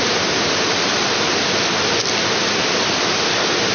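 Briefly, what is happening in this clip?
Low creek cascade spilling over travertine ledges into a pool: a steady, unbroken rush of falling water.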